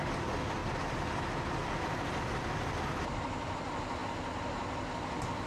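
Fire trucks' engines running steadily, a dense rumbling noise with a faint held hum. The high hiss drops away at a cut about three seconds in, and two faint clicks come near the end.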